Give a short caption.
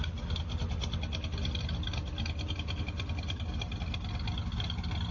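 454 cubic-inch big-block V8 of a 1982 GMC pickup idling steadily through its side-exit exhaust, with a deep pulsing note.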